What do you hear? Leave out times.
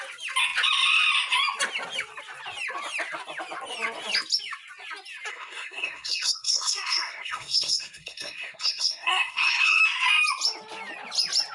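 A barn flock of chickens clucking and calling.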